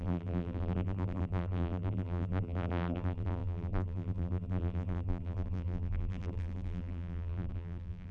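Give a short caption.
Wind buffeting the microphone of a helmet camera on a fast mountain-bike descent, over a steady rumble of tyres on a dirt trail, with scattered knocks and rattles from the bike.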